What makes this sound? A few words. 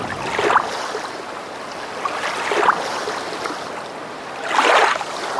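waves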